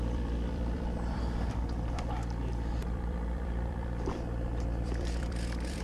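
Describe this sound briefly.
Boat's engine running steadily with a low hum.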